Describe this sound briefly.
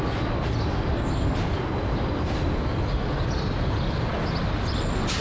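Outdoor city street ambience: a steady low rumble of traffic.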